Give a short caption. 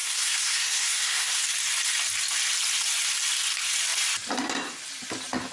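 Pork belly frying in a pan, a loud steady sizzle.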